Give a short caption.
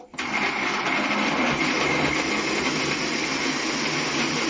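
A few short knocks as the blender jar and lid are handled.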